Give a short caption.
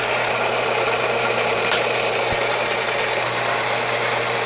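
Metal lathe running while its tool turns down a brass bar to a shoulder.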